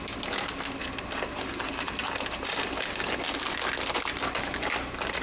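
A small clear plastic bag crinkling as stove wicks are stuffed into it and it is handled. The crackles are irregular and get busier in the second half.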